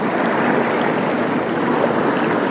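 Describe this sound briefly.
Night-time ambience.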